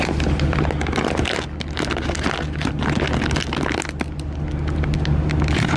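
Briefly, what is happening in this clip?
Bag of dry cat food crinkling and rustling in the hand as it is taken off the shelf and turned over, over a steady low hum.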